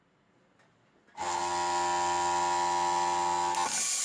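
Voltex H8 industrial overlock sewing machine starting abruptly and sewing at full speed for about two and a half seconds with a steady high whine. Near the end comes a short hiss of compressed air as the air thread cutter fires, then it stops sharply.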